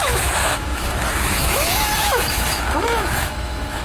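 A white kitten mewing in short wavering cries, about three times, as an older cat pins it down in rough play-fighting, with soft scuffling between the cries.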